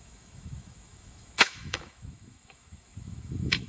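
A TenPoint Viper S400 crossbow fires once, a sharp loud snap about one and a half seconds in, followed a moment later by a fainter knock. Another sharp click comes near the end.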